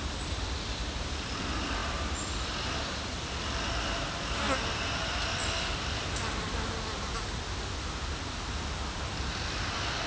Park Sorghvliet, Den Haag, Nederland - Park Sorghvliet (1/2)
Binaural recording in Park Sorghvliet, The Hague. A park with a wall around it. But city sounds still come trough.